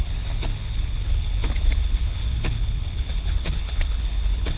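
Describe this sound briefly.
Car cabin while driving slowly on a snow-covered road: a steady low engine hum and road rumble, the hum stepping up and down a little in pitch.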